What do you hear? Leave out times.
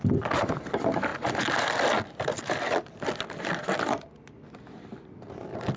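Foil trading-card packs crinkling and rustling in irregular bursts as they are handled and pulled from Marvel Now boxes, with wrapper tearing now and then.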